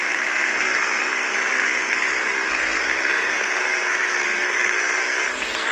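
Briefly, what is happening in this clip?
Radio-controlled toy tractor's small electric motor and gearbox whirring steadily as it pulls a loaded trailer, its note shifting and dipping a few times.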